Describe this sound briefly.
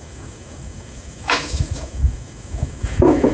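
Scattered light clicks and knocks of hand tools and wooden boards being handled.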